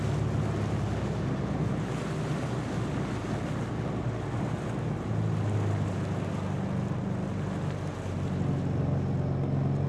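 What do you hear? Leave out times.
Thai long-tail boat engine running steadily under way, heard from on board, with water rushing past the hull and wind on the microphone.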